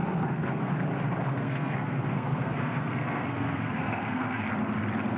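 Four Spitfire and Hurricane fighters flying past in formation, their piston aero engines running in a loud, steady drone.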